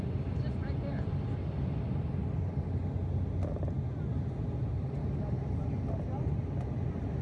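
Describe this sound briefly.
Jet airliner cabin noise during takeoff: the engines at takeoff power give a loud, steady rumble.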